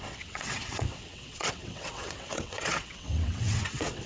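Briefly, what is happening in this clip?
Steel hoe chopping into and scraping dirt.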